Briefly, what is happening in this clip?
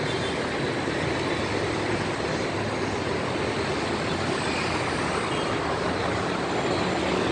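Steady road-traffic noise from surrounding streets, a continuous hum of passing vehicles.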